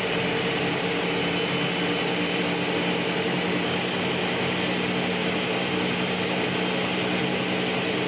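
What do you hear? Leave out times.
Ninja countertop blender motor running steadily at full speed, grinding cooked beef liver and fat into a thick paste.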